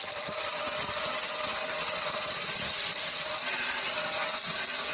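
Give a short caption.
Pressure washer running, its water jet hissing and splashing against a gas grill.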